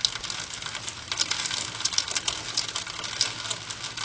Soundscapes > Nature
Rain & Water Exiting a Roof Duct
The Sound of Rainwater Exiting a Roof Duct with the slight sound of Rain in the Background. Recorded with a ZOOM H6 and a Sennheiser MKE 600 Shotgun Microphone. Go Create!!!
Environment, Nature, Rain, Storm, Water